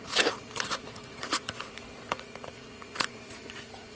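Handling noise from a new 12-volt air compressor pump and its fittings being turned over in the hands: scattered light clicks, taps and rustles, with a few louder ones in the first second. The pump itself is not running.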